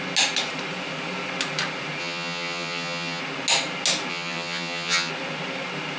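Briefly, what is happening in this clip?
Sharp metallic clicks from a long-handled torque wrench and socket tightening the water pump housing bolts on a Chrysler 383 big-block to 30 foot-pounds. There are about twenty clicks at irregular intervals, some single and some in quick runs.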